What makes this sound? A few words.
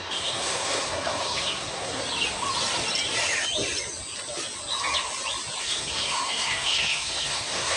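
bird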